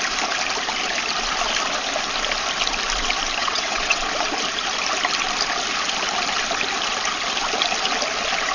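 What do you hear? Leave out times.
Sea water washing and trickling on a beach shore: a steady, even hiss with no distinct wave surges.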